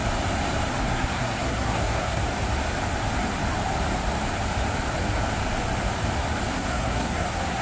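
Water from the jets of a large fountain splashing down into its basin: a steady rushing hiss.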